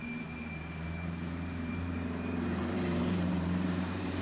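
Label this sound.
jet engine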